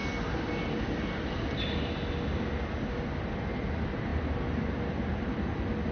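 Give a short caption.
Italo EVO high-speed train standing at the platform with its equipment running: a steady hum and hiss under the station's train shed.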